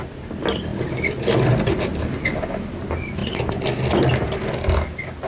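Small hand-cranked driftwood automaton being turned: its wire crank and little wooden mechanism give faint, irregular clicks and creaks.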